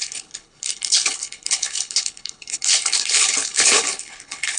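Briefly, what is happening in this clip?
Foil Panini basketball card pack being crinkled and torn open by hand.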